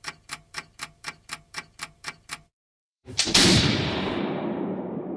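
A clock ticking steadily, about four ticks a second, which stops just past two seconds in; after a brief silence, a single loud musket shot with a long, slowly fading echo.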